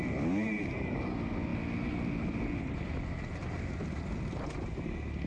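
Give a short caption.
Motocross dirt bike engine ridden hard around a dirt track, revving up and down again and again as the rider works the throttle.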